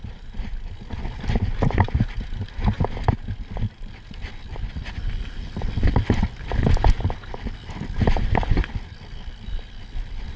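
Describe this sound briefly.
Giant Trance Advance full-suspension mountain bike ridden fast down a dirt singletrack: tyres rolling over the trail, with irregular knocks and clatter as it hits roots and bumps.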